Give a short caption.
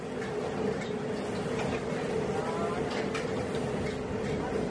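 Rice noodles cooking in sauce in a steel wok over a gas burner.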